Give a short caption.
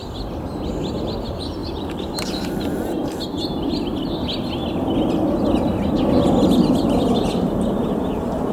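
Small birds chirping repeatedly over the low, distant rumble of a Boeing 777-300ER's jet engines passing high overhead.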